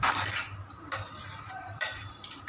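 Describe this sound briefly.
A spoon scraping and knocking inside a steel mixer-grinder jar, with a run of sharp clinks and scrapes of metal as ground cucumber paste is emptied into a steel pot.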